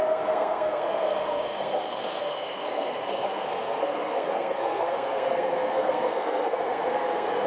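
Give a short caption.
E5 series Shinkansen passing at high speed: a steady loud rush of rail and air noise.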